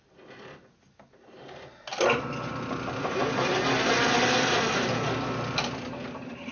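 Metal lathe started about one and a half seconds in with a clunk, its spindle and gearing running with a steady whine and hum for a few seconds, then switched off and winding down. Faint clicks of the chuck being handled before it starts.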